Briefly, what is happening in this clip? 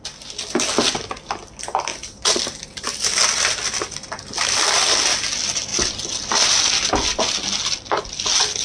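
Scissors slitting the tape and cutting through a cardboard box.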